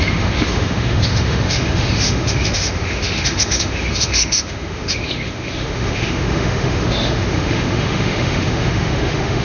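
Budgerigars chirping and chattering in quick, high bursts, thickest in the first half and again near the end, over a steady low rumble.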